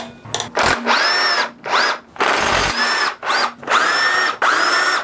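A few sharp clicks, then a cordless power tool run in about eight short trigger bursts. Each burst is a motor whine that rises quickly and then holds, as it spins bolts out of the engine's water passage housing.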